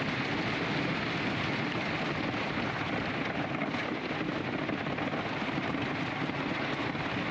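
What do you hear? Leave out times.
Hoosier Hurricane wooden roller coaster train running its circuit from the back row: a steady, loud rush of wind over the camera microphone mixed with the rumble of the wheels on the wooden track.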